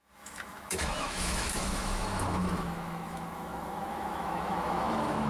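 Chevrolet 454 big-block V8 in a motorhome being cranked by the starter and starting, with a sharp clunk about a second in as the starter engages. The engine's fuel pump is dying.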